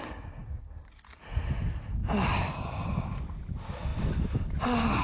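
A man's heavy, breathy sighs: two loud ones, about two seconds in and again near the end, each with a short voiced edge.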